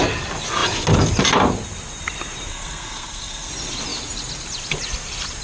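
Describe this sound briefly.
Wooden fish-measuring board being handled against an aluminium boat. There is a light knock.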